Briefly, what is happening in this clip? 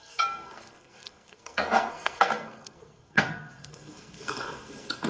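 Metal fireplace tools clinking and scraping against a cast-iron wood stove and its grate, with several sharp clanks.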